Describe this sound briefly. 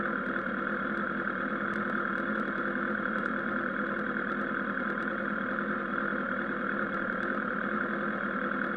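Sport motorcycle engine idling steadily while the bike stands still.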